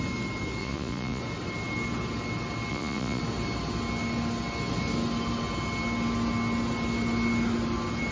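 Hydraulic scrap-metal baler's power unit (electric motor and pump) running steadily: a constant mechanical drone with a thin high whine over it.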